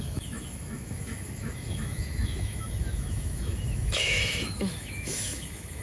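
Rural outdoor background of low rumble with faint bird and insect calls, broken by two short harsh rasping sounds, the louder about four seconds in and a second about a second later.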